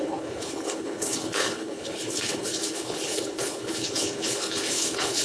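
Carom billiard balls rolling after a shot: one sharp click of ball striking ball a little under one and a half seconds in, with a few fainter knocks before and after.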